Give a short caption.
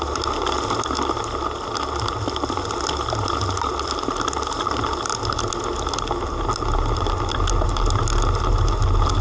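Heavy rain pattering on a camera housing, with many small drop clicks over a steady low rumble of travel through a wet street.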